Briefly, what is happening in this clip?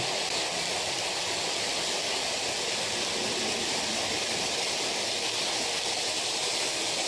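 OO gauge model trains running along the track.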